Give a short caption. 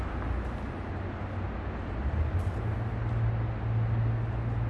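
Road traffic on a city street: vehicles running and passing, a steady low rumble under a wash of noise.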